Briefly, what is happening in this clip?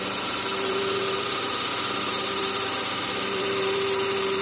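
KMG TX 2x72 belt grinder running at about 90% speed on its VFD-driven motor.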